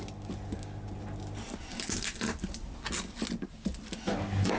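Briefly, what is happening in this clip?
Kitchen knife chopping a red onion on a plastic chopping board: irregular runs of short knocks and scrapes as the blade meets the board, over a low steady hum.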